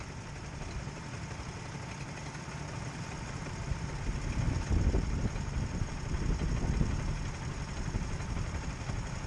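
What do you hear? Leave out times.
Several Sodi RT8 rental karts' single-cylinder four-stroke engines idling together on the grid in a steady low rumble.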